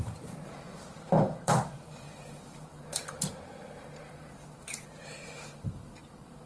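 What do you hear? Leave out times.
Clear plastic egg pack being handled as an egg is taken out: a scattered series of light clicks and knocks.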